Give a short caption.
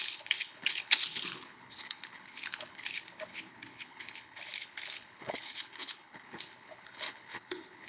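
Paintbrush scrubbing acrylic paint back and forth across watercolor paper in quick scratchy strokes, in runs with short pauses.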